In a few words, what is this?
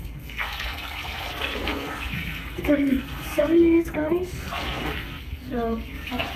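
water tap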